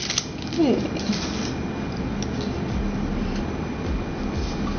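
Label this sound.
plastic packaging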